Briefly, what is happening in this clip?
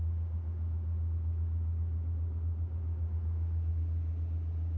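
Steady, loud low drone of running engine-room machinery aboard a ship, heard from inside a cylinder liner of a Sulzer 6RTA62 main engine that is itself stopped for a piston overhaul.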